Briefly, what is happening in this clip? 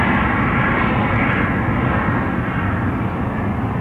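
Cessna Citation CJ3 business jet's twin Williams FJ44-3A turbofans at takeoff power.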